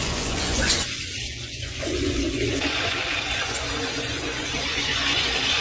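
Shower running: a steady hiss of spraying water.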